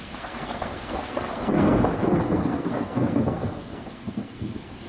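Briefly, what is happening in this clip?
A long roll of thunder over steady rain.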